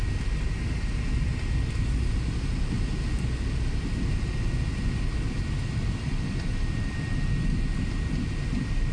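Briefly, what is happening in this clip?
Car driving slowly on a paved road, heard from inside the cabin: a steady low rumble of engine and tyres, with a thin, steady high tone throughout.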